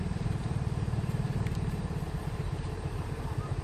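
Diesel engine of a hydraulic excavator running steadily, a low, even engine note.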